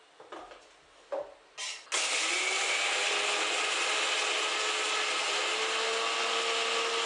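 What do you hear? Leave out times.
Electric mixer grinder with a steel jar grinding soaked safflower seeds with water into safflower milk: a few knocks as the jar is set and closed.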